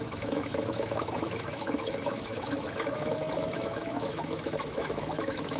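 Steady trickle of running water.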